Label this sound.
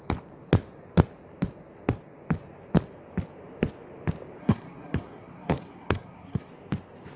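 knocking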